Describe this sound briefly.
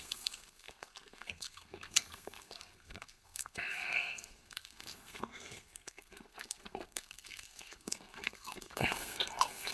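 Close-miked open-mouth chewing and lip smacking as baked chicken is bitten and gnawed off the bone, full of irregular wet clicks and smacks.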